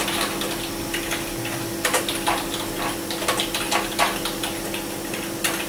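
Computer keyboard being typed on: irregular key clicks in short runs, over a faint steady low hum.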